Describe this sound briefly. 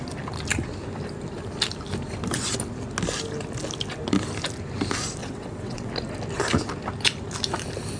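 Close-miked chewing and wet mouth sounds of people eating rice and mutton curry by hand: a steady run of small irregular clicks and smacks.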